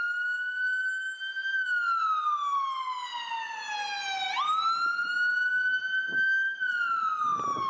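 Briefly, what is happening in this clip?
A KME Predator fire engine's siren wailing as it responds.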